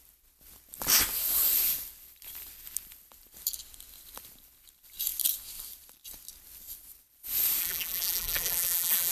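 Handling noise: a sharp knock about a second in, a few light clicks, then steady rustling and scuffing over the last couple of seconds.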